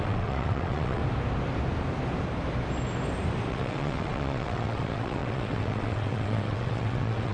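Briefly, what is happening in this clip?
Airbus A330 jet engines on its take-off run: a steady, loud rushing roar.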